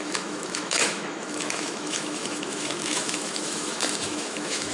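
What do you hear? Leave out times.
Clear plastic wrap and seal being picked at and peeled off a cardboard phone box by hand: soft crinkling and rustling with scattered sharp clicks and crackles.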